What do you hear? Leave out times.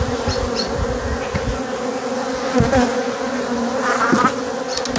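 Honeybees buzzing over an open hive, a steady hum from a restless, bad-tempered colony, which the beekeeper thinks may be short of honey stores.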